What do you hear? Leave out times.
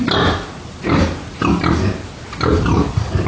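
Several young pigs grunting in a pen, short grunts coming thick and fast and overlapping.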